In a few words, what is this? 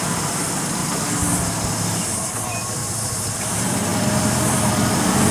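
pickup truck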